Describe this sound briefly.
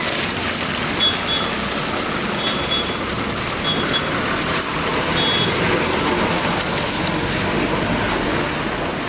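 Motor traffic crawling over a potholed road: a jeep's engine running close by.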